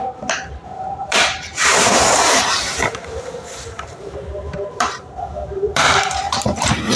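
Unboxing a toy blaster: sharp clicks and snips from scissors cutting the packaging, with bursts of rustling cardboard and plastic about a second in and again near the end.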